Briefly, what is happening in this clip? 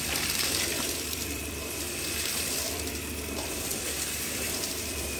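A Dyson Ball Animal upright vacuum cleaner running steadily with a faint high whine, sucking dirt and wood chips up off a carpet.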